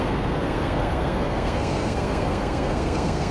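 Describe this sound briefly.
Small airplane cabin noise: engine and propeller drone under a steady rush of air.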